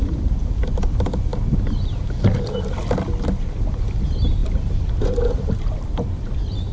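Water lapping against a kayak hull, with a low wind rumble on the microphone and scattered small knocks and clicks.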